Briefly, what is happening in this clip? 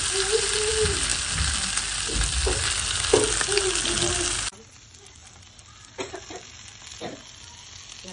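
Masala-coated fish shallow-frying in oil in a nonstick pan.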